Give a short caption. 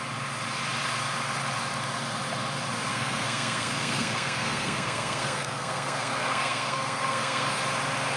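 John Deere C670i HillMaster combine harvester running steadily under load while cutting and threshing wheat, a constant engine and machinery drone with several held tones. It gets a little louder as the machine comes closer.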